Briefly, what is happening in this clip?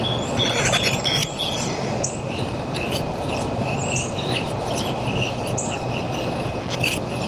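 Scandi-ground blade of a Battle Horse Knives Tree Frog folding knife shaving curls off a stick in repeated scraping strokes, with a few clicks; the wood is crumbly and feathers poorly.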